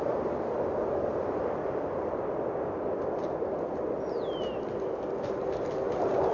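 A steady hum with a faint held tone, heard at the mouth of a stone-lined well shaft. A short falling whistle comes about four seconds in, and a fainter one near the end.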